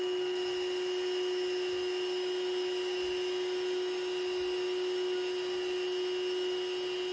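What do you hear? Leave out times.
Vacuum cleaner motor running steadily with a high whine as its hose nozzle is worked over fabric sofa upholstery.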